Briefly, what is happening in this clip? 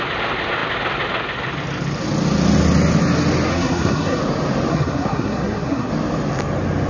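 Heavy diesel trucks passing close by on a highway.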